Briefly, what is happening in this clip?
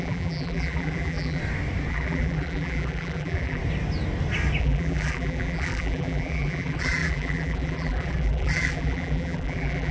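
Birds calling again and again over a steady low hum of city traffic.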